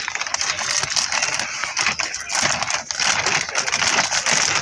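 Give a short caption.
Camouflage tarp rustling and crinkling as it is pulled and adjusted by hand, coming and going unevenly with small crackles.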